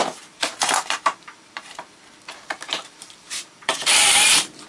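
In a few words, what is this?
cordless drill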